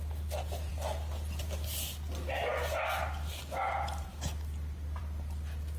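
Corgi puppy giving two short barks about halfway through, over a steady low hum.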